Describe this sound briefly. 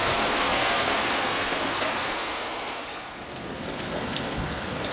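Heavy rain pouring steadily.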